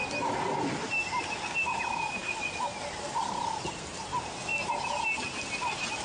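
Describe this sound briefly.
Natural outdoor ambience.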